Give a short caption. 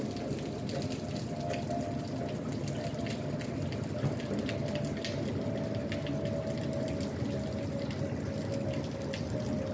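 Steady rain with scattered drips.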